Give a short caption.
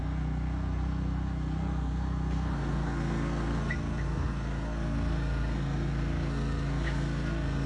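A small engine running steadily.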